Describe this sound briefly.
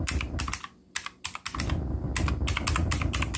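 Round plastic keys of a desktop calculator being pressed in quick runs of clicks, broken by a few short pauses.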